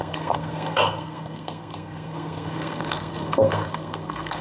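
Palm-fruit pulp being scraped from a steel bowl into a steel pot and squished into the batter by hand, with wet squelching and sharp clinks of metal on metal, the loudest about a second in and again about three and a half seconds in.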